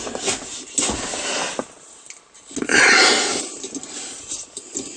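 Small clicks and rustling of hands working an Allen key into the set screws of a shift knob adapter on a car's gear lever, with a louder rush of noise lasting about a second just past the middle.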